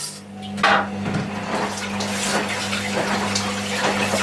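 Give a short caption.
Household clatter of scattered clinks and knocks.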